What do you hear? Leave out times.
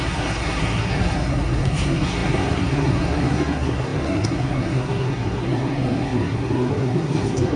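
A steady low engine-like rumble with a held hum.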